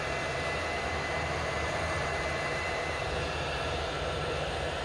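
Anycubic Kobra Max 3D printer running mid-print: a steady whirring hum from its fans and motors, with a thin, constant high whine.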